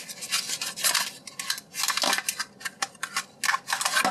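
Thin clear plastic clamshell packaging crinkling and crackling as it is pried apart by hand and the squishy toy pulled out: a run of irregular sharp crackles and snaps that stops shortly before the end.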